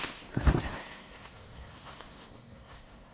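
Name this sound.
footsteps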